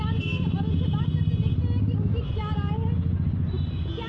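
A loud, steady low engine rumble from a nearby motor vehicle, easing off near the end, with voices over it.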